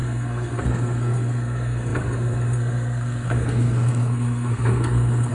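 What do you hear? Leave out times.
Coin-operated kiddie ride's electric drive motor starting up after a few clicks and running with a steady low hum, the fire-truck ride working.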